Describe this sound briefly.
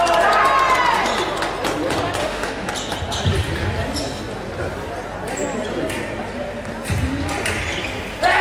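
Foil fencers' feet stamping and tapping on the piste, with heavier thumps now and then.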